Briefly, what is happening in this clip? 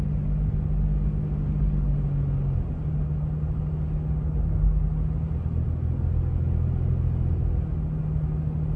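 Car engine and road noise while driving.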